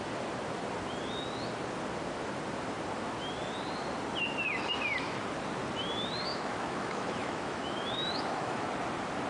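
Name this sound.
bird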